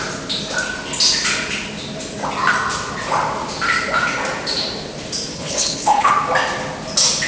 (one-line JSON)
{"title": "Namur, Belgique - Underground mine", "date": "2018-12-25 13:00:00", "description": "Short soundscape of an underground mine. Rain into the tunnel and reverb.", "latitude": "50.48", "longitude": "4.97", "altitude": "160", "timezone": "Europe/Brussels"}